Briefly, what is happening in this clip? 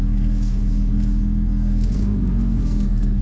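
Porsche 991.2 911 GT3 Touring's naturally aspirated flat-six cruising at steady revs over a low road and tyre rumble.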